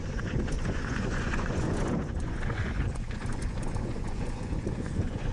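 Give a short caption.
Wind buffeting an action camera's microphone while a Santa Cruz Bronson mountain bike rolls down a gravel trail, with a steady rumble and scattered clicks and rattles from the tyres on small stones and the bike over bumps.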